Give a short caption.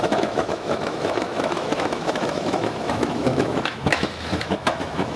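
Skateboard wheels rolling on concrete, with sharp clacks from the board hitting the ground.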